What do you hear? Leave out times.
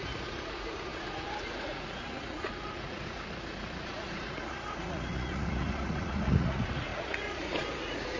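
Car door and handling noises around a parked Hyundai Santa Fe over a low rumble.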